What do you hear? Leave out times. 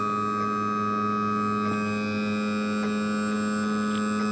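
Mercury inline-six outboard's newly replaced electric power trim/tilt motor and pump running at a steady pitch as it tilts the outboard up.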